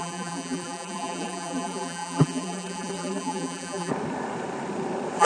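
An iron club striking a golf ball on a full swing: one sharp crack near the end. A softer knock comes about two seconds in, over steady low background noise.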